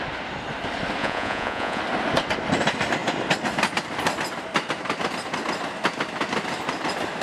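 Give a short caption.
New York City Subway R160A train running past close by, its wheels clattering over the rail joints and switches in dense, rapid clicks.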